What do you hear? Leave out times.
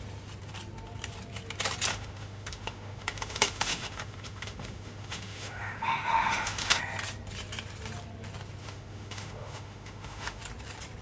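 Scattered light clicks and taps of paper and tools being handled over a steady low hum.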